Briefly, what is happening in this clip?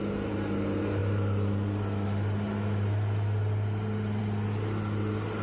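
Diesel engine of a Hyster reach stacker running at a steady, even pitch as the machine drives up close.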